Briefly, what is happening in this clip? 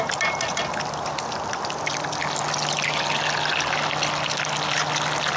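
Bacon and eggs sizzling and crackling in a skillet over a campfire, with scattered sharp pops.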